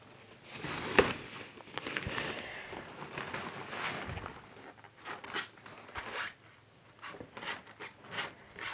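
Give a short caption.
A ferret scrambling over and burrowing into a pop-up fabric hamper full of blankets: irregular rustling and scratching of cloth and the hamper's thin nylon sides.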